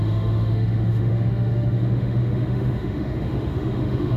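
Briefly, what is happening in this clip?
A vehicle's engine running steadily, heard from inside its cab as it moves slowly.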